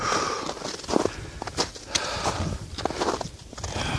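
Footsteps crunching on a thin layer of snow and ice over a gravel trail. The steps are irregular and come on a steep downhill slope.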